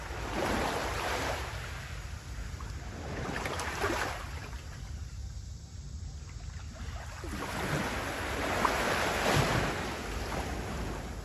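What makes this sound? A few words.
sea waves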